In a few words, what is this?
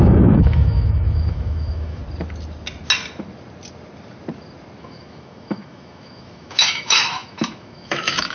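dishes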